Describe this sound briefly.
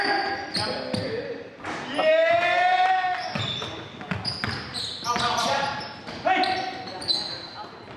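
Indoor basketball play echoing in a gym: the ball bouncing on the hardwood floor, players' shoes squeaking, and players shouting and calling out to each other.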